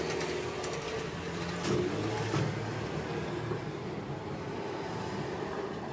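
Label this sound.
vehicle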